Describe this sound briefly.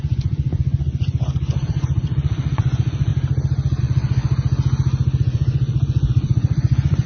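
Small Robin 3.5 hp petrol engine running steadily, driving a Shancin power sprayer pump that feeds a long spray hose.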